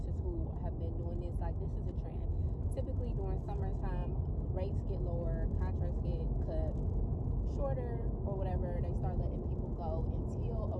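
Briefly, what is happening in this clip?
Steady car noise from inside the cabin, a low rumble of engine and road, under a woman talking.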